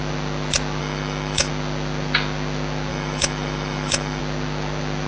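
Four short, sharp clicks from a computer mouse and keyboard being used to select and join mesh vertices, spaced unevenly, over a steady low electrical hum.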